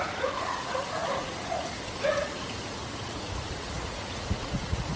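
Steady trickle of water, with a few short faint high-pitched sounds in the first half and low thumps near the end.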